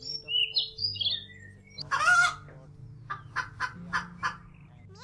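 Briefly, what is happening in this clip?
Chickens clucking and squawking: a few high chirps first.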